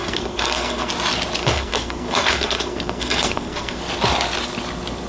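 Packaging being handled: short crinkles and taps of plastic wrapping, scattered and irregular, thinning out near the end.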